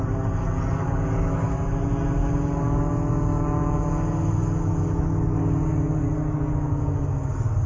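An engine running steadily, its pitch rising slightly and then easing back down.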